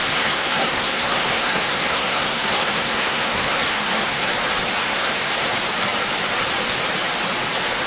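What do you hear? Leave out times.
Waterfall plunging from a rock ledge into a shallow pool, a steady, even rush of falling and splashing water.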